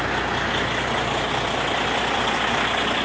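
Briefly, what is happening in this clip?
International dump truck's diesel engine idling steadily, swelling slightly in loudness a few times.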